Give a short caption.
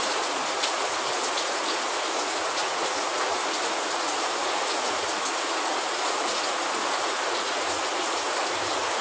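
Steady rain falling, a dense even hiss with fine ticks of individual drops hitting a hard surface.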